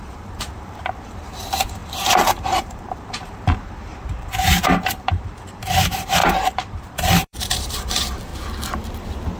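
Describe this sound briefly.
Kitchen knife slicing onions on a wooden cutting board.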